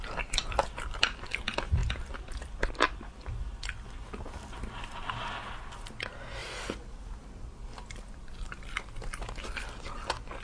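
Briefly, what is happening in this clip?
Close-miked eating of spicy sea snails: wet chewing and mouth sounds, with many sharp clicks.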